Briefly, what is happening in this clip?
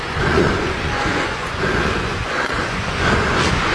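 Wind buffeting the microphone: a steady, loud low rumble of noise.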